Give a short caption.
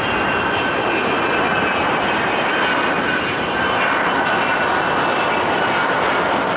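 Boeing 757's twin turbofan engines on final approach.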